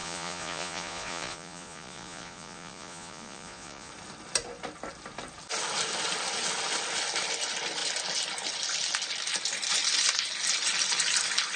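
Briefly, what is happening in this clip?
Kitchen cooking sounds in several short cuts: a steady hiss, changing abruptly between cuts, with occasional clinks.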